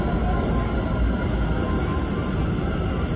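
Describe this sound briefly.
Taoyuan Airport MRT commuter train pulling into the station behind platform screen doors, with a steady rumble and a whine that falls in pitch as it slows.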